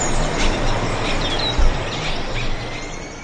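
Outdoor background ambience: a steady hiss of noise with scattered short bird chirps, fading out shortly before the end.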